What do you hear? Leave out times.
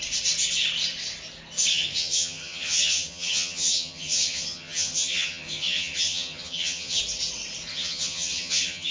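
Caged cockatiel and budgerigar chattering, with rapid high chirps and squawks almost without pause.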